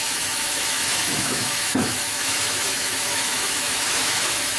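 Steady, even hiss of water running from a kitchen tap, with one sharp click about one and a half seconds in.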